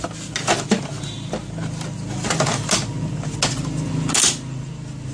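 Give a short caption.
Plastic clicks and snaps of an HP LaserJet P1102 laser printer's side cover being worked off its latches, irregular throughout.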